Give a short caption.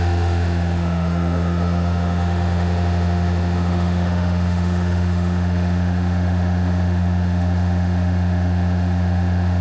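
NS Marine 5 (Tohatsu M5) two-stroke twin-cylinder outboard motor running steadily at speed, pushing an inflatable boat.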